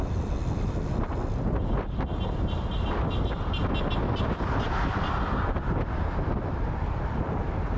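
Wind buffeting the microphone on a moving motorcycle, with steady engine and road rumble underneath. Around the middle there is a short run of high beeps.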